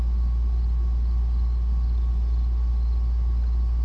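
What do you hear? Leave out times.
A steady low hum, unchanging throughout, with nothing else heard.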